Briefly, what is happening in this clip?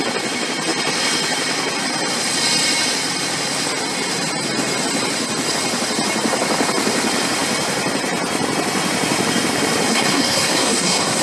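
Boeing CH-47 Chinook tandem-rotor helicopter hovering low with underslung loads.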